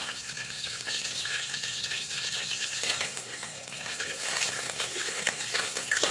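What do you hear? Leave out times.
Hot oil sizzling in a wok as chopped garlic fries, stirred and scraped with a metal spatula that makes small taps against the pan.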